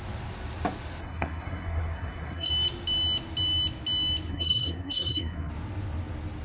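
Two clicks about half a second in as a battery lead connector is plugged in, then the UPS's buzzer gives six short high beeps, about two a second, over a steady low hum.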